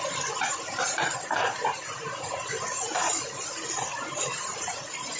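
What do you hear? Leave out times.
Wooden spatula stirring and scraping okra and scrambled egg around a frying pan, with a few irregular knocks of the spatula against the pan.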